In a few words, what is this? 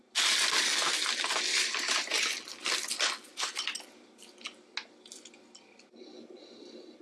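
granola bag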